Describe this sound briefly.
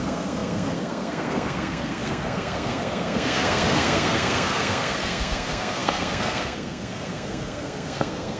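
Small waves breaking and washing up a sandy beach at the water's edge: a continuous rush of surf and foam that swells louder a couple of times.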